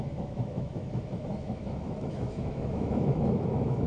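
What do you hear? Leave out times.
Siemens C651 metro train heard from inside the carriage as it gathers speed.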